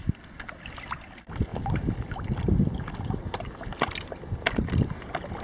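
Shallow water sloshing and splashing around a wader's legs and a scoop net as it is moved through the water, with low irregular rumbling on the microphone and scattered small clicks and knocks.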